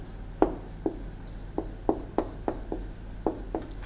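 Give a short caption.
A marker writing on a whiteboard.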